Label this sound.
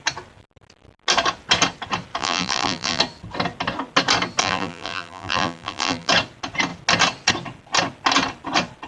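scroll saw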